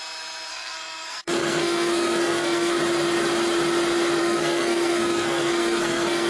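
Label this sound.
belt sander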